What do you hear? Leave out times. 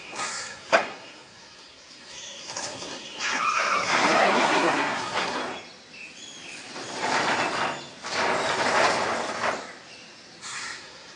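Plastic chair legs scraping across a concrete floor as a baby walker pushes the chair along, with the walker's wheels rolling.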